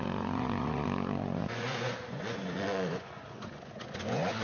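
Dirt bike engines on a steep muddy climb. One engine holds steady high revs; then, from just under two seconds in, an engine revs up and down in short bursts with clattering and scraping from the bike.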